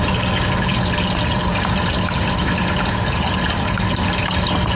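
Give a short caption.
Water splashing and trickling from a filter outlet into the shallow water of a frog tank, with a low steady hum underneath and scattered small splashes.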